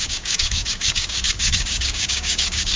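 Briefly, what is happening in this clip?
A lapsi-wood spoon rubbed back and forth in rapid strokes on the gritty top of a log stump to sand it smooth, with a few short pauses.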